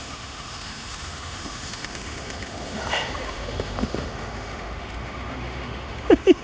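Steady low background rumble, then three short, loud, pitched calls in quick succession near the end.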